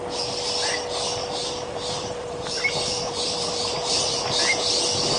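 Birds calling: a rapid high-pitched pulsing of about three a second, with a short rising chirp every second or two, over a steady faint tone.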